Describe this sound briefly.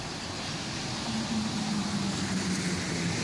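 Steady rush of a flooded, fast-running river under a road bridge.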